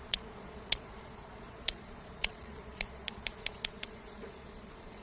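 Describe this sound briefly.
Dwarf honeybees buzzing around their comb: a faint, steady hum of many bees, with scattered sharp clicks through it.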